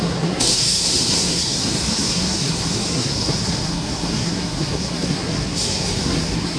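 Subway train of early-1900s cars rolling into the station and slowing to a stop: a steady low rumble of wheels on rail, with a hiss coming in about half a second in and again near the end.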